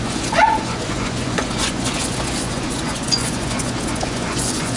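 Two dogs play-wrestling: one gives a short high yelp about half a second in, followed by scattered clicks and scuffles of paws on the tile floor.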